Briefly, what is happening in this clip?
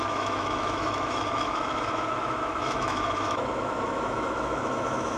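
Benchtop drill press running, its bit drilling small holes through thin stainless steel sheet: a steady motor hum with a high cutting whine.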